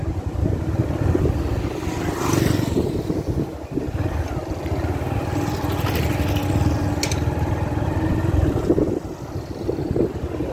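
Motorcycle engine running steadily with road and wind rumble, heard from the pillion seat of the moving bike, with a brief sharp tick about seven seconds in.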